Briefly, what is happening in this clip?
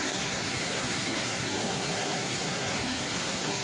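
Steady, even outdoor city background noise at a constant level, with no distinct events.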